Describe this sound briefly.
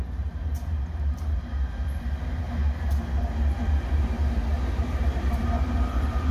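Two MRS diesel-electric freight locomotives approaching and passing close by, with a deep engine rumble that grows steadily louder.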